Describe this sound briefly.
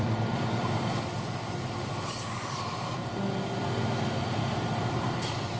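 Stationary belt sander running while the edge of a walnut cutting board is pressed against the belt.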